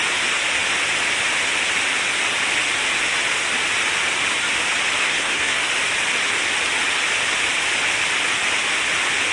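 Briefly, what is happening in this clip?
Mountain stream rushing over rocks and small cascades: a steady, even hiss of flowing water.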